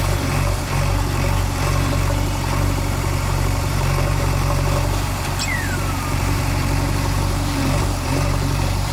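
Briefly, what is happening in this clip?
JCB 3DX Eco backhoe loader's diesel engine running steadily while the backhoe digs, its level rising and dipping a little as the hydraulics take load.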